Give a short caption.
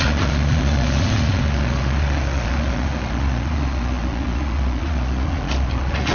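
Old Caterpillar tracked excavator's diesel engine running steadily as the machine works.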